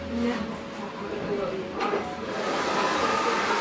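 Hand-held hair dryer switched on about two seconds in, then blowing steadily and getting louder.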